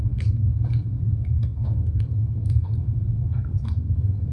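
Mouth chewing a soft, sticky mochi filled with tapioca pearls, making irregular small wet clicks and squishes over a steady low hum.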